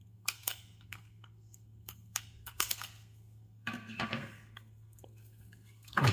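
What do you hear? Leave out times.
Scissors snipping through a small plastic-and-card lure package, with scattered sharp clicks and crinkling of the plastic as a small lure is freed from it. A faint steady low hum sits underneath.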